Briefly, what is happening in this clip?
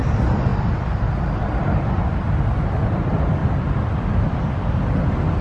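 Steady low rumble with a hiss over it and no distinct events, typical of wind buffeting the microphone outdoors.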